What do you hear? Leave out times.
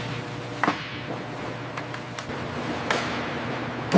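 Sharp knocks and clanks of tools on metal, about five of them, each ringing on briefly.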